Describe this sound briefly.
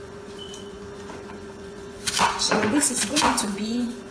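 Kitchen knife chopping a white onion on a plastic cutting board.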